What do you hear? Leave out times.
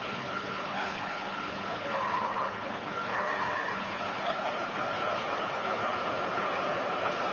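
A parade float's motorised chassis driving slowly past, its engine droning steadily with a steady high tone over it. Indistinct voices come and go.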